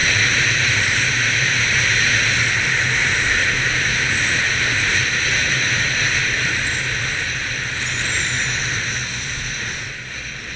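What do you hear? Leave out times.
Wind rushing over an action camera's microphone and skis hissing over packed snow on a fast downhill run.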